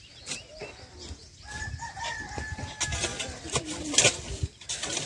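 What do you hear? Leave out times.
Village outdoor sounds.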